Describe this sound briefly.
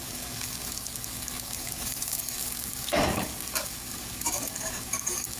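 Boletus mushroom patties and chopped onion frying in stainless steel pans with a steady low sizzle. Scattered knocks and clinks of a glass pan lid and cookware being handled.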